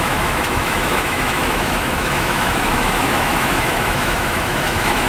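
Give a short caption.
Heavy diesel gin-pole winch trucks running steadily as they hold cables on an overturned trailer.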